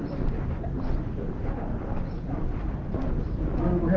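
Outdoor city street ambience: a steady low rumble with faint, indistinct voices of people around.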